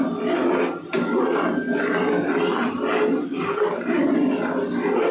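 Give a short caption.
A steel ladle stirring thick milk payasam in a pot, with repeated scraping strokes against the pot.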